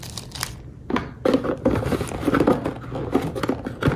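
Plastic packaging crinkling, with irregular small clicks and rustles of plastic items being handled, starting about a second in.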